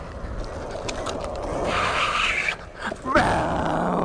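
Wind buffeting the camera microphone and tyre noise on concrete from an upgraded Kayo EA110 electric quad ridden in a wheelie. There is a steady low rumble throughout, a brighter stretch in the middle, and a short rising sound near the end.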